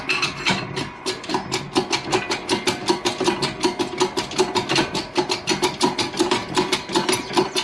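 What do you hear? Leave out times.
Hand-pumped 6-tonne hydraulic shop press being worked to press a new bearing into a motorcycle sprocket carrier.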